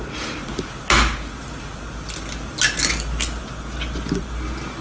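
An egg shell cracked sharply against the rim of a glass bowl about a second in, then a few lighter clicks and ticks of shell as the egg is pulled open and the yolk is separated from the white.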